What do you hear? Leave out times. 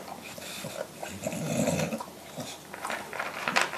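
English bulldog eating dry kibble from a plastic dish.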